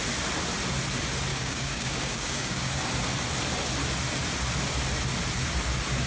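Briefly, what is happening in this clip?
Burst water main jetting water high into the air: a steady, unbroken rushing hiss, with the spray falling back like heavy rain onto the pavement. A faint low hum runs underneath.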